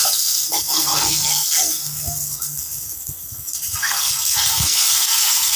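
Rohu fish pieces sizzling in hot oil in a karahi, with a metal spatula scraping and knocking against the pan as the pieces are turned and lifted. The sizzle eases for a moment around the middle, then picks up again.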